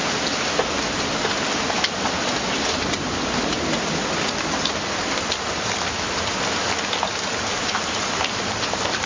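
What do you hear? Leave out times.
Heavy thunderstorm downpour, rain pouring steadily with many sharp ticks of drops striking.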